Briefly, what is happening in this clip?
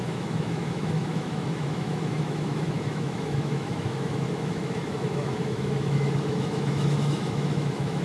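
Engine and road noise of a military patrol vehicle, heard from inside as it drives, a steady low drone whose pitch drifts up and down slightly as the speed changes.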